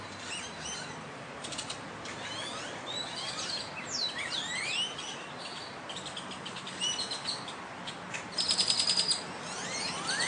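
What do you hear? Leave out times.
Birds chirping and calling, mostly short upward-sweeping notes.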